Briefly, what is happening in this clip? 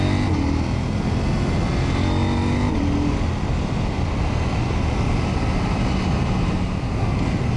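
KTM 790 Duke's parallel-twin engine heard on board while riding. The engine note rises and falls repeatedly as the rider accelerates, rolls off and shifts down from sixth to third gear.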